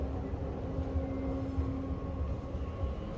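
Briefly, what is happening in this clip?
Dubai Metro train running: a steady low rumble with a faint, even hum over it.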